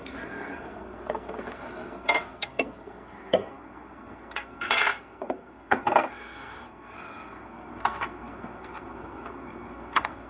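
Metal hand tools clinking and knocking against car engine parts: an irregular series of sharp metallic clinks and clanks, some louder than others.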